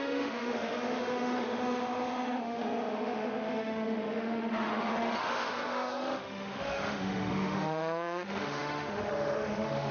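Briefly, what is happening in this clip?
Historic racing touring cars passing one after another at full race pace. Their engines rev up through the gears and drop in pitch on lifts and downshifts, with several engine notes often overlapping.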